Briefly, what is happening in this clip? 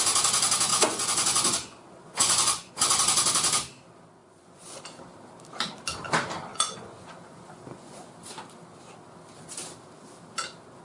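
Frame-pulling equipment running in bursts of loud, fast rattling.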